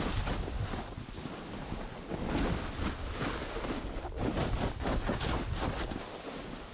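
Capita Spring Break Slush Slasher snowboard sliding and carving over packed snow, its edge scraping in repeated swishes as the rider turns, with wind rumbling on the microphone.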